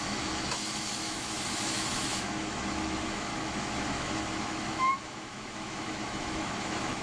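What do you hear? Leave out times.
Lampworking bench torch burning steadily.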